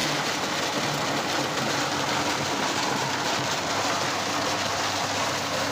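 Electric drum-type walnut sheller running, a steady dense clatter of walnuts churning inside its drum.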